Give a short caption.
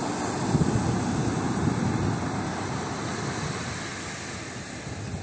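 Small ocean waves breaking and washing up onto a sandy beach, with wind buffeting the microphone.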